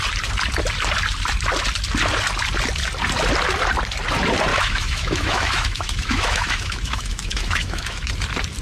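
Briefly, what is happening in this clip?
A flock of sheep and a walker moving over wet, stony, muddy ground.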